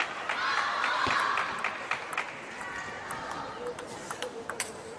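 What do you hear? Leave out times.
Table tennis ball clicking sharply off rackets and table in quick rallies, with the arena crowd cheering and shouting in several swells between points.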